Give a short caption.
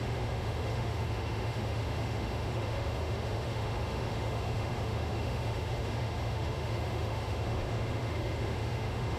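New Holland TX67 combine harvester running steadily while harvesting corn: an even, low diesel engine hum with faint steady higher tones from the machine.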